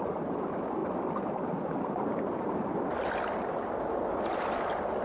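Pond water lapping and gurgling in a steady wash, swelling a little shortly before the end.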